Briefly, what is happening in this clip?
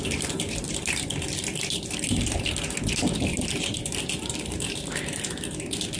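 A group of children doing body percussion.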